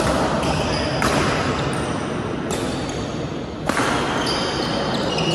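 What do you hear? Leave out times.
Badminton rally.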